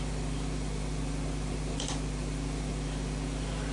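A single computer mouse click about two seconds in, over a steady low hum.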